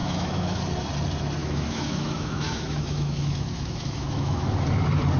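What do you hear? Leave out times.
Meat sizzling over the flames of a Cuisinart CGG-200 portable propane gas grill: a steady hiss with a few small pops.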